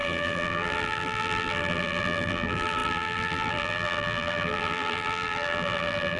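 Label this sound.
fire engine siren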